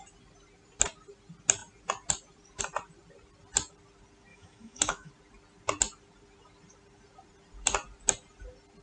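Sharp clicks of a computer mouse and keyboard at irregular intervals, several in quick pairs like double-clicks, over a faint steady hum.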